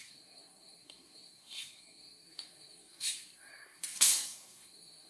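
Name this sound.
kitchen knife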